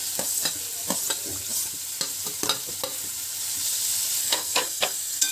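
Chopped onion sizzling in hot oil in a stainless steel kadhai, stirred with a steel slotted spatula that clinks against the pan again and again.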